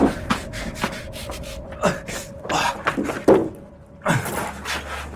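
A woman panting and gasping hard, a run of short breaths and falling gasps: out of breath and frightened after being hurt. A faint steady tone gives way to a low hum about two-thirds of the way through.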